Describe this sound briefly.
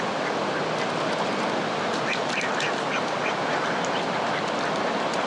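Ducks on a river, mallards by their look, giving a few short quacks in scattered bunches over a steady rushing background noise.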